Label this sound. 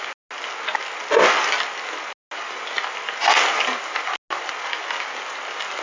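impact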